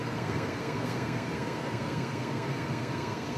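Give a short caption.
Gas furnace firing on propane, its induced-draft (venter) motor and burner flames making a steady rushing noise.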